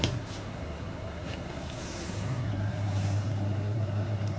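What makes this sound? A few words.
boat engine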